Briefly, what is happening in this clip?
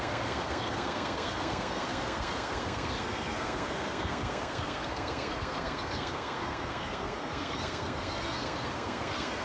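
Floodwater rushing steadily across and beside a flooded road, a continuous noise of fast-running water.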